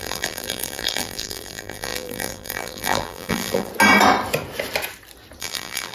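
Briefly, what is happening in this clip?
Hand stirring thick, wet alginate moulding paste in a plastic bucket: faint squelching with many small clicks.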